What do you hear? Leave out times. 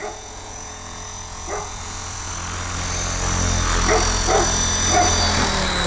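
Electric motor and rotor of an Esky Honeybee Belt CP RC helicopter whining steadily, with a dog giving about five short barks.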